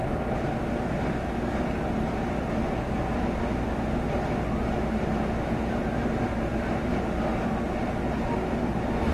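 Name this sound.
engine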